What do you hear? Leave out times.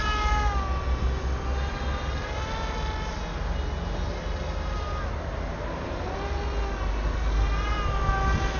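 Electric motor and propeller of an RC Factory Crack Wing foam delta RC plane whining in flight, the pitch rising and falling repeatedly as it passes and the throttle changes. Wind rumbles on the microphone underneath.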